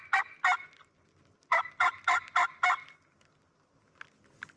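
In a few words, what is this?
turkey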